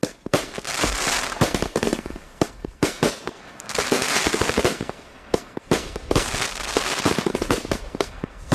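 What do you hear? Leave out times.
A fireworks battery firing.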